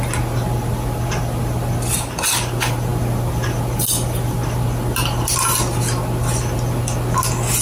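Metal canning lids set onto glass mason jars and screw bands twisted on: scattered light clicks and metal scraping on glass threads, with one sharp clink about three and a half seconds in. A steady low hum sits underneath.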